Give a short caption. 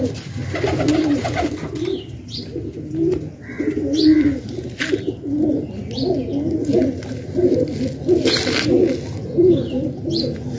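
Flock of dark blue domestic pigeons cooing, many low coos overlapping without a break.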